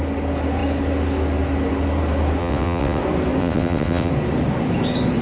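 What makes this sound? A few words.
machine hum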